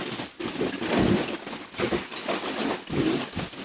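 Wind gusting and buffeting over a small sailboat under way in a choppy sea, with water rushing and slapping along the hull, in uneven surges.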